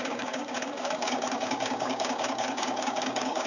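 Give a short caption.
Bernina sewing machine doing free-motion stitching.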